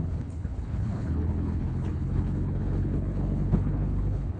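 Sport-fishing boat's engine running steadily at low speed, a low, even hum that dips briefly near the end.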